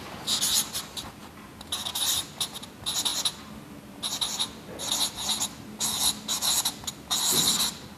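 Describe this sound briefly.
Felt-tip marker writing on flip-chart paper: a series of short, squeaky strokes as a line of words is written out.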